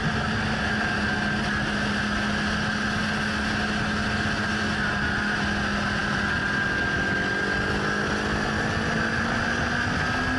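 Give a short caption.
Suzuki GSR 600's inline-four engine pulling hard on track.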